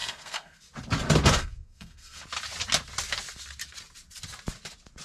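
Sheets of paper rustling and crackling as they are leafed through and shuffled by hand, in irregular rustles with the loudest about a second in.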